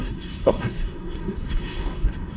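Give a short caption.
Rustling and shuffling with a few sharp knocks and crinkles over a low rumble of handling noise, as a person climbs into a small ultralight two-person tent and lies down in it.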